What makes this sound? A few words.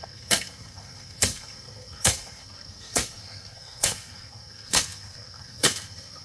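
hand tool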